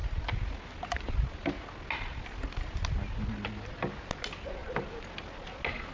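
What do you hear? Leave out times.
Wind buffeting the microphone as a steady low rumble, with scattered short clicks and ticks through it.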